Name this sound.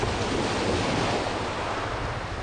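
ocean surf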